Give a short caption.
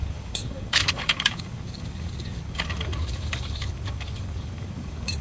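A toothbrush scrubbing small scooter clutch parts in a pan of gasoline: scratchy bristle strokes and light metal clicks, coming in a few short clusters.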